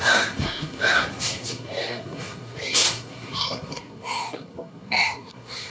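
A person breathing hard in short, faint, irregular breaths and gasps, about one every half second to second: out of breath after running in.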